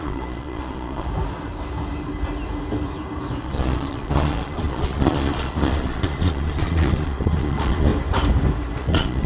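Indian Railways express train running on the rails as it pulls out of a station. The wheels clack over rail joints and points above a steady rumble, and the clacks come more often from about three and a half seconds in.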